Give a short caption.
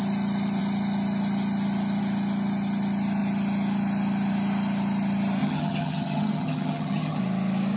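Tank's diesel engine running hard as the tank drives down a transporter trailer's ramps.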